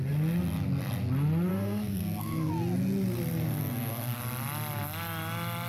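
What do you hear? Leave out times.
Demolition derby car engines revving, several at once, their pitch rising and falling.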